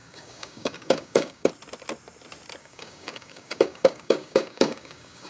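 Sharp clicks and taps from the casing of an under-cabinet LCD TV/DVD player being handled, about a dozen in all, with a quick run of about four a second near the end. The unit is being worked over to find a bad connection behind its flickering screen.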